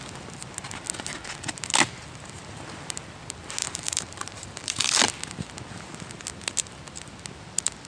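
Dry wood shavings and kindling crackling and snapping as a small kindling fire is fed by hand: two short loud crackly bursts, about one and a half seconds in and about four and a half seconds in, among faint scattered ticks.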